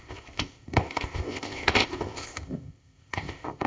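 Fingernails clicking and scraping on a cardboard advent calendar as a numbered door is pried open and the foil-wrapped chocolate behind it is pressed. It comes as a run of sharp, irregular clicks and taps, with a short lull about two and a half seconds in before a few more clicks.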